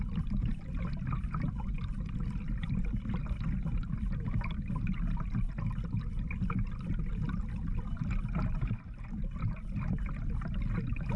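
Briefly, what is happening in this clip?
Underwater recording of a kokanee trolling rig (dodger and spoon) being towed: a steady low rush of water moving past, scattered with light ticks.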